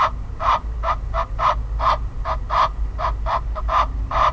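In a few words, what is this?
goose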